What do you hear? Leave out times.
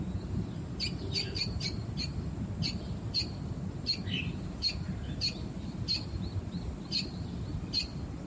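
Pet parakeets chirping.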